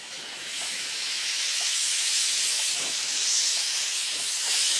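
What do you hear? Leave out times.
East German class 50 steam locomotive (50 3708) pulling away.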